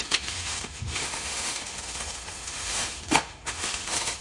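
Rustling and crinkling of materials being handled, with a few light clicks and knocks; the loudest is a sharp click a little past three seconds in.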